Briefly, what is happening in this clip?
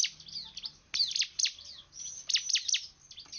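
Bar-winged prinia (ciblek) singing hard.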